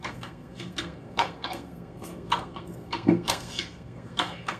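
Scattered light clicks and short scratchy taps at irregular intervals, a few a second: tabletop handling noise from a long spoon stirring a plastic pitcher of lemonade and a marker writing on a sign.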